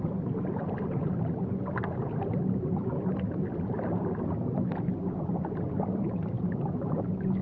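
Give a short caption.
Steady low rumble of moving water in an aquarium, with faint scattered clicks and gurgles.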